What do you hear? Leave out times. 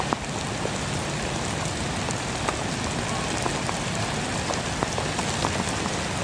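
Heavy rain falling steadily on puddles, mud and grass, with scattered sharp ticks of drops.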